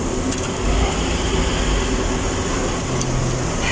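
A few faint metallic clicks as a timing-chain tensioner bolt is turned in by hand, over a steady low background hum.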